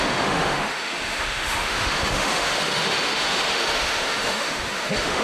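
Small waves washing onto a sandy shore, rising and falling in swells, with wind buffeting the microphone. Two brief, louder sounds come near the end.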